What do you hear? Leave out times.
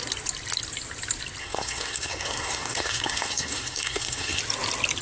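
Thin trickle of water running off a wet rock face into a collapsible plastic water bag as it fills, with scattered small drips and splashes.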